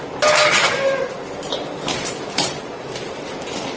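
A sharp metallic clink about half a second in, from the small steel bowl knocking against the large steel mixing bowl, with a brief ring. A few faint taps and clicks follow as flour is worked by hand in the bowl.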